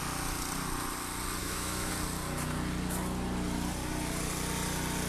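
Petrol pressure washer running steadily: a small engine's drone under a continuous hiss. It cuts off abruptly near the end.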